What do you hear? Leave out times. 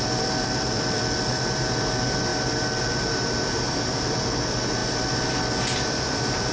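Steady electrical hum and hiss from an automatic emulsion coating machine as its coating trough carriage travels down the screen frame.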